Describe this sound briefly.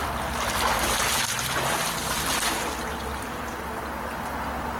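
Water splashing from a swimmer doing front crawl, in several bursts of strokes with quieter stretches between.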